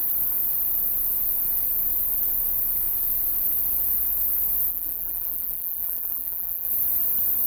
Soundscapes > Nature
250811 04h42 Albi Pratgraussals SE Lake - NT5o
2025, 81000, Albi, August, City, Early-morning, France, FR-AV2, Lake, Mono, night, NT5-o, NT5o, Occitanie, Omni, Park, Pratgraussals, Rode, Single-mic-mono, Tarn, Tascam